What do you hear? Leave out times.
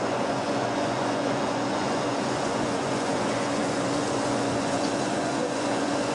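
Pama boring and milling machine running.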